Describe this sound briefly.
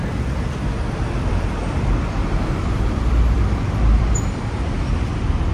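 Steady city street traffic: the even rumble and hiss of cars and other vehicles passing, with no single event standing out.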